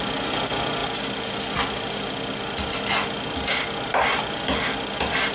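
A few scattered light clicks and knocks of a kitchen knife and utensils against a cutting board, the loudest a little past three and a half seconds in.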